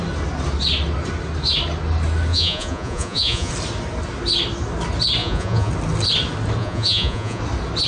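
A small bird chirping over and over, each chirp short and falling in pitch, about one every two-thirds of a second, over a low background rumble. A brief low sound comes near the end.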